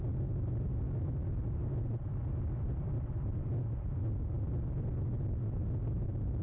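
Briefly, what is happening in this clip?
Steady, loud low rumble of wind buffeting an outdoor camera microphone, with no distinct events.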